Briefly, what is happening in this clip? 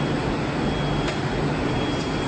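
Rotational moulding machine running: a steady mechanical hum from its drive as the mould frame turns, with a few faint clicks.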